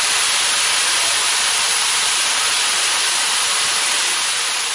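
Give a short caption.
Steady high hiss of rushing air and grit from a pipe grit-blasting and dust-extraction system.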